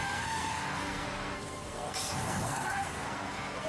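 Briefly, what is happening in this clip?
Car chase.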